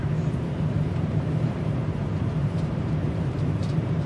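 Steady low hum of a car cruising at highway speed, engine and tyre-on-road noise heard from inside the cabin.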